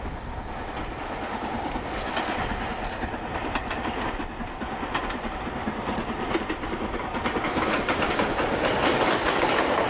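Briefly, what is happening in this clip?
Steam locomotive hauling a train of coaches past, growing louder, with rapid clattering of wheels over rail joints.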